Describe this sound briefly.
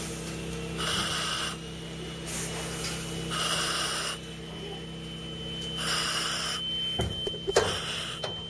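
Firefighter breathing through a self-contained breathing apparatus mask.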